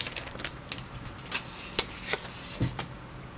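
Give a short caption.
Foil wrapper of a Pokémon booster pack crinkling and tearing as it is opened.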